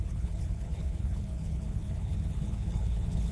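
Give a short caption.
Four-wheel-drive jeep driving on a dirt track, heard from inside the cabin: a steady low engine and road rumble.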